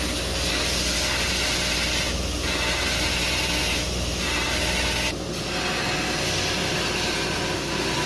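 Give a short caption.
Belt grinder running while 1084 carbon steel knife blanks are pressed against the belt and ground to shape.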